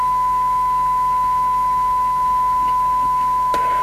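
Steady, even test tone from a Thunderpole T2000 CB radio receiving a modulated signal from a signal generator with its squelch open, the usual tone for a SINAD sensitivity check. A single short click comes near the end.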